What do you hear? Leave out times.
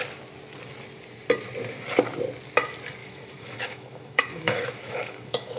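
A steel spoon stirring black-eyed beans in a metal cooking pot, clinking and scraping against the pot about a dozen times at an irregular pace, over a steady low background hiss.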